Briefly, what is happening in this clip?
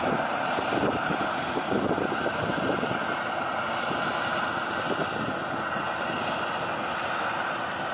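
Maxxi Bimo rice combine harvester running as it cuts through standing rice.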